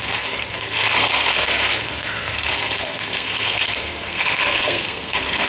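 Bamboo-shoot fritters sizzling in oil on a non-stick tawa while a metal spatula presses and scrapes them, the hiss swelling with each press; pressing drives out the raw water inside the shoots.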